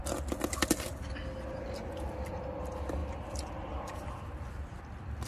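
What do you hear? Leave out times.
Several people eating with their hands off a plastic sheet: scattered small clicks and rustles.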